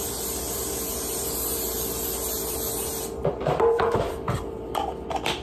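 Aerosol cooking spray hissing steadily onto a metal baking pan to grease it, cutting off about three seconds in. A few sharp clicks and knocks follow as the can and pan are handled.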